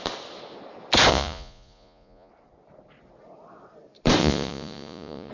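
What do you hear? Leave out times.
Aerial firework shells bursting.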